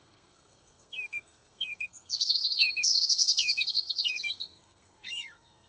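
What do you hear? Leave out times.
Small songbirds chirping and trilling in short, high phrases with brief pauses between them.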